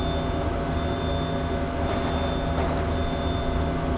Eingangshalle, Reisender, technische Geräusche
Der Bahnhof Limburg Süd liegt in der Nähe der mittelhessischen 36.000-Einwohner-Kreisstadt Limburg auf dem Eschhöfer Feld-Gebiet des Limburger Stadtteils Eschhofen beim Streckenkilometer 110,5 der Schnellfahrstrecke Köln–Rhein/Main [...]Durchfahrende ICE können den Bahnhof darauf ohne Geschwindigkeitsverminderung mit bis zu 300 km/h passieren.
entry hall, traveller, technical sounds
The station is served by regular InterCityExpress services. Due to Limburg's relatively small size, passenger traffic is rather low, although commuters to Frankfurt am Main value the fast connections. Some 2,500 people use the station daily. The station has four tracks in total, of which two are equipped with a platform and two allow through trains to pass the station unobstructed at speeds of up to 300 km/h. Track one's platform, used by trains to Frankfurt, Mainz and Wiesbaden, also houses the ticket office.